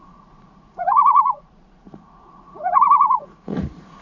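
A common loon giving two quavering tremolo calls about two seconds apart, each a short rising note followed by a rapid warble; the tremolo is the loon's alarm call, given when it is disturbed. A paddle stroke splashes in the water near the end.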